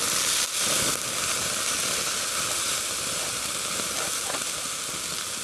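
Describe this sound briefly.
Campfire embers and flames hissing and crackling close up.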